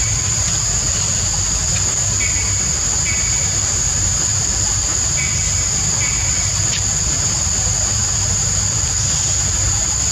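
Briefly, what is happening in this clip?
Insects shrilling steadily on one high pitch.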